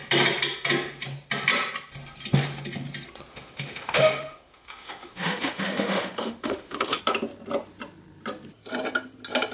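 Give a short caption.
Hand tools and the rusty pressed-steel parts of an old toy loader clicking, clinking and scraping against each other as it is taken apart. A few separate clicks come first.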